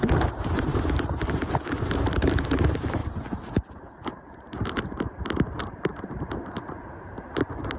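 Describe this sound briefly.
Hurricane eyewall wind ripping past at full force, rumbling on the microphone, with wind-driven rain and flying debris striking in many sharp ticks and knocks.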